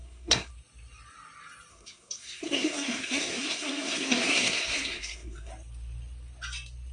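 Soy sauce mixture sizzling and bubbling up in a hot wok for about three seconds midway, as it is stirred with a silicone spatula. A single sharp tap comes about half a second in.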